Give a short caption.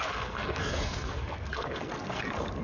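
Sea water sloshing and splashing right at a microphone held at the surface as an ocean swell rises past.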